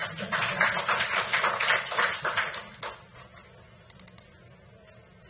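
A dense, rapid run of taps or clicks lasting about three seconds.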